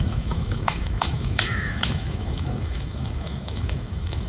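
Open wood fire crackling: four sharp pops in the first two seconds over a low steady rumble.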